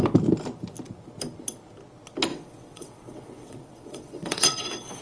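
Metal parts of an old Bussoz foosball rod clicking and knocking as the spring-loaded rod end is worked out of the table's side wall. A dull knock comes at the start, scattered sharp clicks follow, and a metal part gives a ringing clink near the end.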